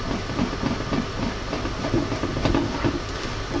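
Hands fitting the plastic top cover back onto a Creality Halot R6 resin printer and doing up its side clips: low rubbing and handling of plastic with a few faint clicks, over a steady background hiss.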